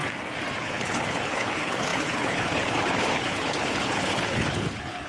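A pack of mountain bikes rolling past on a gravel path: a steady rush of knobby tyres crunching over gravel and dirt, dropping in level about four and a half seconds in.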